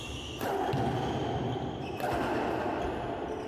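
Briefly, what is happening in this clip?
Badminton rally in a large echoing hall.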